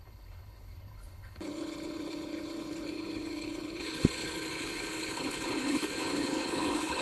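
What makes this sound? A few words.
lathe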